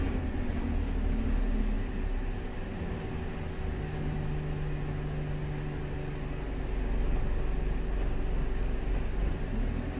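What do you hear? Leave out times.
Alexander Dennis Enviro200 bus heard from inside the saloon while under way: a steady engine and driveline drone with road noise.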